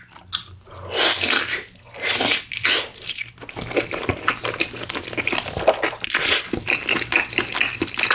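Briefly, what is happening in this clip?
Close-miked eating sounds: wet chewing and smacking of a block of Spam topped with cheese.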